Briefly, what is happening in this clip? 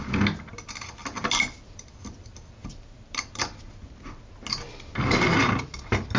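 Small metal parts clicking and clinking against an aluminium robot chassis during hand assembly: brass standoffs being fitted and nuts turned with a small flat steel spanner. Irregular light clicks, with a few short stretches of denser rattling later on.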